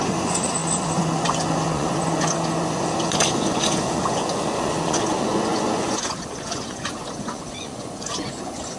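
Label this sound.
boat engine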